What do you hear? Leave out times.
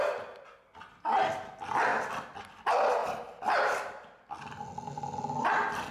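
Pit bull barking and grumbling at its owner in a string of about seven loud, open-mouthed calls.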